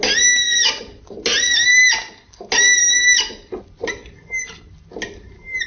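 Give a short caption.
Threading die in a hand die stock cutting a thread on a metal rod, squealing with each turn.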